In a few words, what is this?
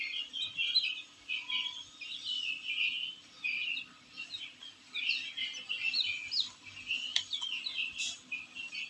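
chicks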